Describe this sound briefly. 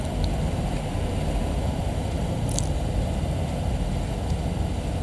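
Caterpillar excavator's diesel engine running steadily, a low rumble heard from inside the cab.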